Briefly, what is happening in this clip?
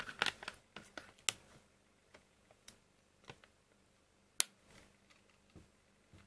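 Foil lid being peeled off a plastic buttermilk-dessert cup.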